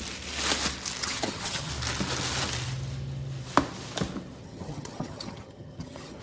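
Plastic shopping bag rustling and crinkling as a wrapped purse is pulled out of it, then softer handling of the white wrapping. A couple of sharp taps come around the middle.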